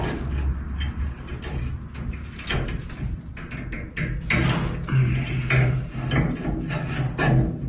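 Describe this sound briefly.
Irregular small metal clicks and clinks as a clip is worked into the steel hitch bracket on a dump cart's tongue.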